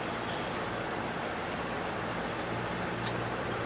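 Steady road and engine noise of a moving car, heard from inside the cabin: an even rush of tyre and wind noise over a low engine hum.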